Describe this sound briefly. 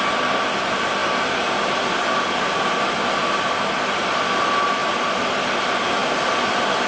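Metal lathe running, turning a workpiece.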